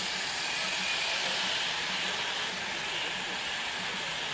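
HO-scale Märklin model steam locomotive and freight wagons running on three-rail track, heard as a steady hiss and rumble.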